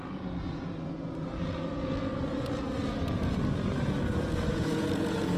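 Giant-scale radio-controlled B-17 model's four propeller engines droning as it flies over. The drone grows louder from about one and a half seconds in as the plane comes overhead, with the engine pitch sliding slowly.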